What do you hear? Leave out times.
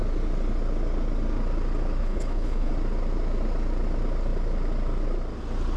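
Outdoor air-conditioning condensing unit running steadily in cooling mode: the compressor's low hum under the rush of the condenser fan, while the system is being brought up to its refrigerant charge.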